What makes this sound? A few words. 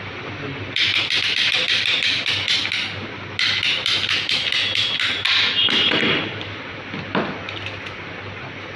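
pipe cutter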